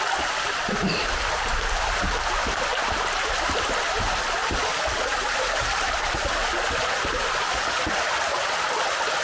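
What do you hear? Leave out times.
Water flowing steadily along a levada, a narrow stone irrigation channel, heard as an even, unbroken hiss.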